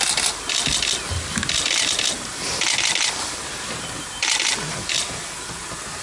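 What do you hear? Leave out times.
Camera shutters firing in several short bursts of rapid clicks, as in continuous shooting.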